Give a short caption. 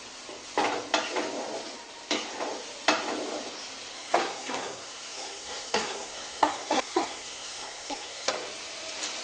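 Wooden spatula stirring and scraping a thick onion-tomato masala in a metal kadai.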